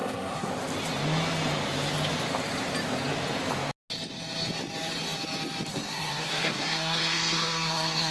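An engine's steady low drone with several higher overtones. It wavers briefly in pitch about a second in and drops out for a split second near the middle.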